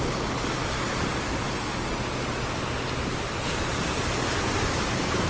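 Small ocean waves washing up on a sandy beach: a steady rushing hiss that grows a little brighter about two-thirds of the way through.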